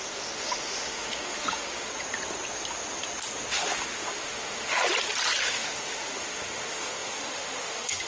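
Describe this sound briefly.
Water trickling and running steadily.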